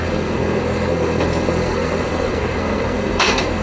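Steady low electrical hum in a shop room. About three and a half seconds in, one short loud burst of noise, then a smaller one just before the end.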